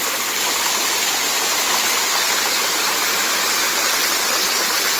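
Shallow creek running over and between boulders: a steady, even rush of water.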